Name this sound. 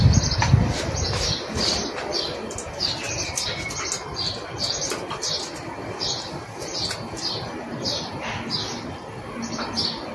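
bird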